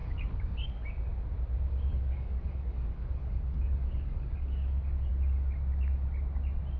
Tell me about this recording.
Walk in the park, Traffic noise is very noticeable Park, birds sound